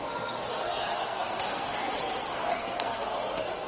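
Badminton rally: a couple of sharp racket strikes on the shuttlecock and shoe squeaks on the court floor, over steady background chatter in a large sports hall.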